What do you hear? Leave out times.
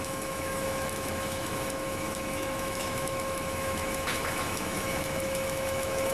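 Automated arc welding on a Kistler pipe-welding machine, running a seam around a lobster-tail pipe elbow: a steady crackling hiss from the arc with a constant whine underneath.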